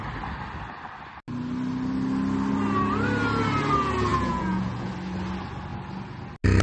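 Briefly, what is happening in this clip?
Fire truck engine running steadily as the truck drives along, heard loud from inside the cab.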